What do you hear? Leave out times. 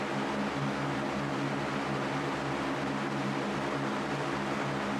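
Electric fan running steadily: an even rush of moving air over a constant low motor hum, unchanging throughout.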